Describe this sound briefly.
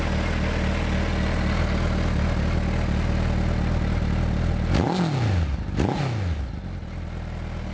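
2010 Suzuki GSX1300R Hayabusa's inline-four engine running through Yoshimura dual oval end cans, idling nice and throaty.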